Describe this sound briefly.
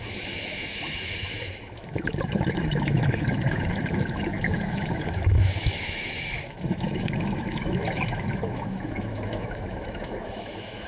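Scuba diver breathing through a regulator underwater.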